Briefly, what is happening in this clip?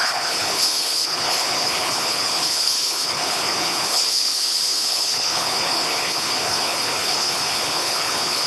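Compressed air hissing loudly and steadily while a truck tire is inflated on its rim, with air rushing past the unseated bead.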